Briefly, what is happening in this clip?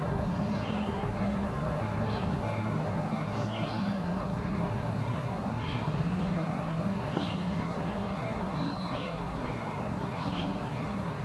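Diesel switcher locomotive's engine running as it moves slowly along the yard tracks.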